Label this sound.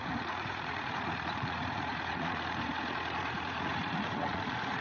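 tractor engine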